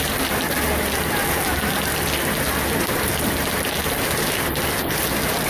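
Steady rain falling, with many close raindrops ticking.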